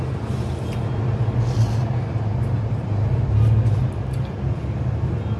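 A steady low mechanical hum runs throughout, with a few faint light clicks from handling on the counter.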